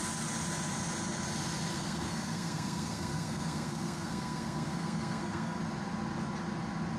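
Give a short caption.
Electric locomotive standing at the platform with its equipment running, giving a steady hum and whir.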